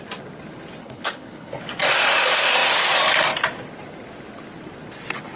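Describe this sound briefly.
Brother flatbed knitting machine carriage pushed across the needle bed to knit a row.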